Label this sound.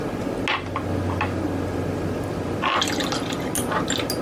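clicks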